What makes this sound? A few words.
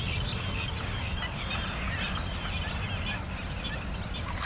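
fish splashing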